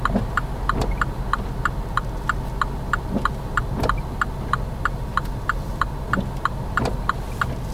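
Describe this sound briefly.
A car's turn indicator ticking at an even pace, heard from inside the cabin over the low hum of the engine idling with the car stationary.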